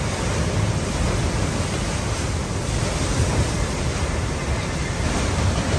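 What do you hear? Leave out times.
Hurricane-force wind blowing hard and without let-up, carrying driven rain. It swells in gusts a few times and buffets the microphone.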